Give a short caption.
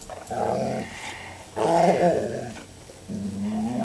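Dogs growling in play.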